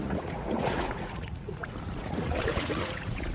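A hooked trout splashing and thrashing in shallow stream water as it is drawn into a landing net.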